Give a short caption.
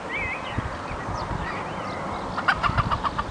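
Outdoor ambience of birds chirping and calling.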